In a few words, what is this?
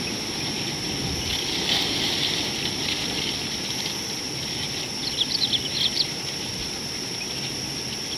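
nature ambience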